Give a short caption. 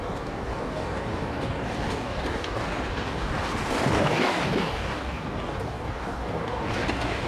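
Sea surf washing and sloshing between the rocks of a tide pool.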